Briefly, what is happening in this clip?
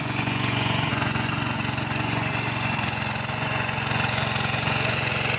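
Mini power tiller's small engine running steadily under load as its rotary tines churn through wet, muddy soil.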